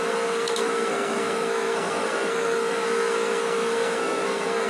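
Steady electrical hum with a faint hiss underneath, and one faint click about two-thirds of a second in.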